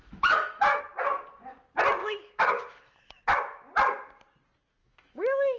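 Australian Shepherd barking demandingly for its squirrel toy: about seven sharp barks, mostly in quick pairs, with a pause before a short rising-and-falling call near the end.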